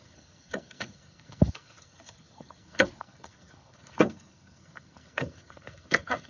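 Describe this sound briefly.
Split hardwood firewood pieces knocking against each other as they are stacked by hand onto a pallet.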